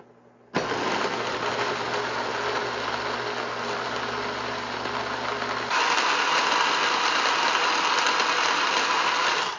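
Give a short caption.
Countertop blender pureeing a thick mix of steamed kabocha squash, potato, onion and corn in soy milk: a short knock.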